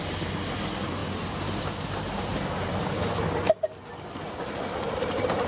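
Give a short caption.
Miniature steam locomotive hissing steadily as steam blows from its open cylinder drain cocks.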